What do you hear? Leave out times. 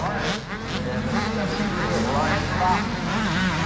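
Several motocross dirt bikes racing on a dirt track, their engines revving up and down over and over as they go over the jumps and pass by, one pass overlapping the next.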